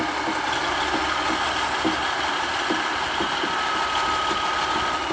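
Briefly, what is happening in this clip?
Class 950 track recording unit's diesel engines running as it moves slowly along the track.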